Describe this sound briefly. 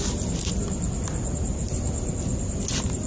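A steady, high-pitched insect trill, like crickets at night. A few faint clicks come through it.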